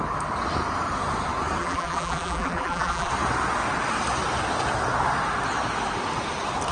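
Steady outdoor background noise of distant road traffic, a low even rumble with a faint hum that swells slightly mid-way.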